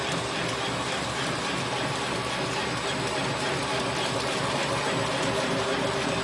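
One-colour printing single paper straw wrapping machine running at speed: a steady, dense mechanical clatter of fast ticks over a steady hum.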